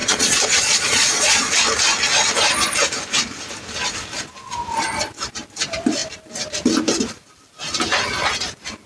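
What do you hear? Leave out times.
Silvertip badger shaving brush scrubbing lather over the face and beard stubble.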